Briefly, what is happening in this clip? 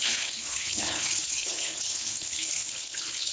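Water running steadily in a tiled bathroom during a flood test, which checks that the water drains to the floor drain.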